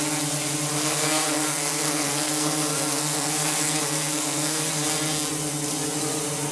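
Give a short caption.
DJI Inspire quadcopter hovering: a steady hum from its four motors and propellers, several tones at once over a loud rushing hiss of the blades.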